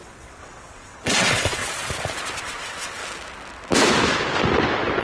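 Pyroland BKS One single-shot firework: a loud bang about a second in as the shell launches from its tube, then a second loud bang a little under three seconds later as it bursts in the air. Each bang trails off into a scatter of smaller crackling pops.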